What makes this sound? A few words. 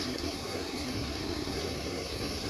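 helicopter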